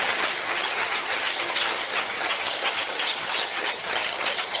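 Audience applauding: many people clapping at once, steady and even.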